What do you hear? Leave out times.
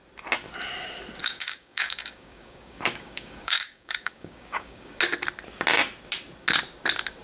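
Polyhedral dice clicking against each other and against a clear plastic case as they are set into it one by one: a string of sharp, irregular clicks and clacks.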